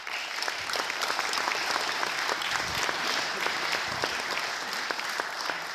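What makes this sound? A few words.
audience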